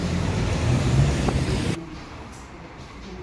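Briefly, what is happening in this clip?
Road and engine noise inside a moving van's cabin, cut into short clips.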